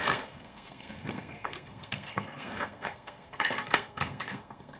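K'nex plastic rods and connectors being handled and snapped together on a wooden tabletop: faint, scattered light clicks and taps, with a small cluster of them near the end.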